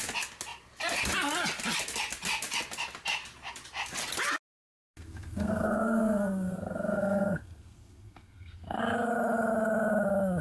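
Pomeranian barking in a fast, unbroken string while it spins, with sharp clatter mixed in. After a brief cut to silence, two long, drawn-out, slightly falling vocal calls follow.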